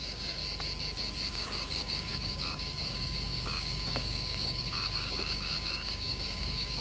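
Night ambience of frogs croaking in short pulsed runs over a steady chorus of chirring insects.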